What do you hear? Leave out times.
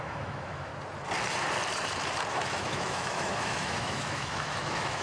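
Komatsu hydraulic excavator demolishing a wood-frame house.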